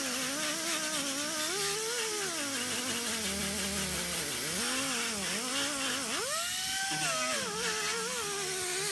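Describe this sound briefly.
Ingersoll Rand air die grinder spinning a 3M Roloc plastic-bristle disc against painted, rusty sheet steel, stripping it to bare metal.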